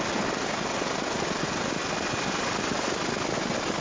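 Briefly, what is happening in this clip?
Steady, unbroken drone of a helicopter's rotor and engines, heard from on board the aircraft.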